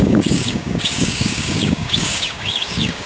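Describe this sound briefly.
Small RC drift car running on asphalt: a rough, grinding scrub of tyres and drivetrain.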